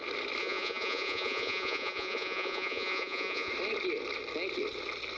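Audience applauding steadily, the clapping swelling in just after the start, with a few voices calling out about two-thirds of the way through.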